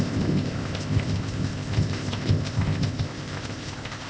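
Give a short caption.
Heavy thunderstorm rain.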